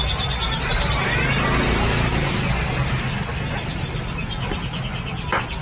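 Insects trilling in the background, steady high pulsing chirps over a low steady hum, with one sharp click near the end.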